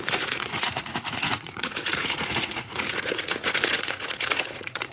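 Foil snack-chip bag crinkling as hands grip, squeeze and work at it, a dense run of irregular crackles.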